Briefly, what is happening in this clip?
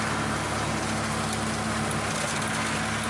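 Volkswagen Voyage's AP four-cylinder engine running at a steady, even pitch, heard from inside the cabin, with light road and traffic noise.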